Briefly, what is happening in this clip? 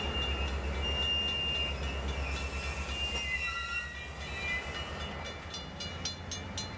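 Metra bilevel commuter cars rolling past and gathering speed.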